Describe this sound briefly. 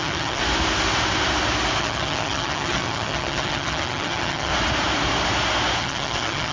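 Class 230 D-train diesel multiple unit standing with its Ford Duratorq 3.2-litre five-cylinder diesel engines idling: a steady hum.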